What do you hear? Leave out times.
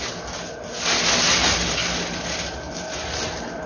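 Plastic bag rustling and crackling as air from a quiet inline duct fan on its low 140 m³/h setting blows into it.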